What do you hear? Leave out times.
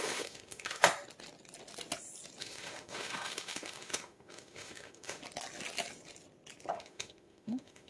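Thin plastic produce bag crinkling and rustling in stretches as scallions are pulled out of it and handled, with a few sharp knocks against the cutting board.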